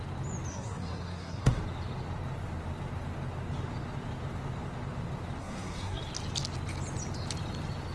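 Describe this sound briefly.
Small electric motor of a miniature toy concrete mixer truck running steadily, turning the drum as it discharges wet concrete down its chute. A few sharp clicks and short high chirps sound over the hum.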